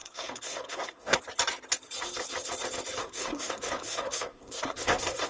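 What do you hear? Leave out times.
Chisel blade rubbed back and forth by hand on 120-grit sandpaper fixed to a wooden block: a dry, rasping scrape made of quick strokes, in long runs with a few short pauses.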